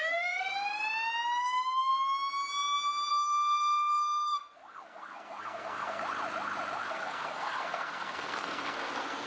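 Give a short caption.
Fire engine sirens from a 1994 Renault and a Volvo FL6 appliance.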